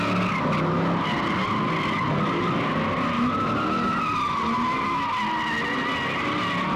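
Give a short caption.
Cars doing donuts: tyres squealing continuously, the squeal wavering up and down in pitch, over engines revving up and down hard.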